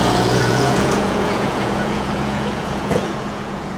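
Road traffic: a motor vehicle's engine running with a steady low hum that grows gradually quieter over the few seconds.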